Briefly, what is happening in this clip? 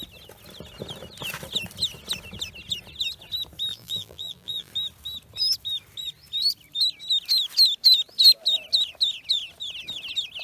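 Pekin ducklings peeping: a rapid, continuous run of short, high, downward-slurred peeps from several chicks, easing off briefly a few times before picking up again.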